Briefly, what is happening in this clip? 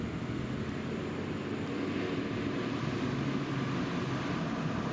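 Fire engines driving past, their diesel engines running loud. The engine note climbs.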